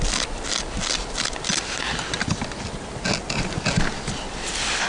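Metal tent peg worked by hand into gravelly dirt: a quick run of short scraping clicks in the first two seconds, a few more knocks after, and a longer scrape near the end.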